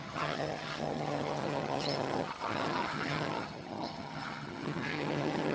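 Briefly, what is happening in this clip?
Water spraying steadily from a garden hose nozzle onto a canvas swag, soaking the canvas to season it so the fabric swells and seals.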